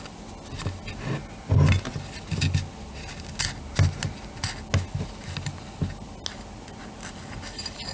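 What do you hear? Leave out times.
Cloth wiping and rubbing the inside of a Minolta AL-F rangefinder camera body: scattered small scratches and taps.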